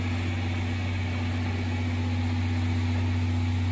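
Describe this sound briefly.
C11 steam tank locomotive moving off slowly.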